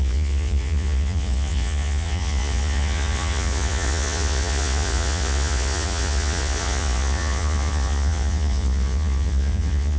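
Toyota 4Runner rock crawler's engine idling steadily with a strong low rumble. A broad rush of fan and intake noise swells in the middle, around the open engine bay.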